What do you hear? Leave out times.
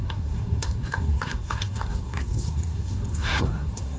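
Small dog faintly licking and chewing chicken meat off a bone held out to it.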